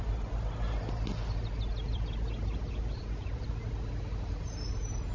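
A steady low rumble, with a few faint high bird chirps near the end.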